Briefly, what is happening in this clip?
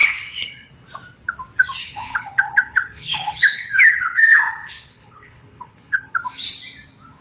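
Straw-headed bulbul (cucak rowo) singing: a long run of rich, liquid whistled phrases, quick notes gliding up and down, in bursts broken by brief pauses.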